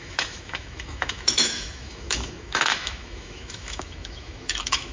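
A handful of sharp, light metallic clinks at irregular intervals, the loudest about one and a half seconds in and just before three seconds, with a quick cluster of them near the end: hand tools and small steel parts being handled during work on the front steering knuckle.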